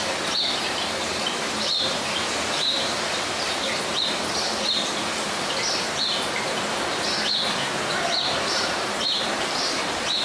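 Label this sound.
bird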